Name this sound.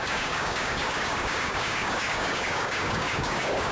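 applause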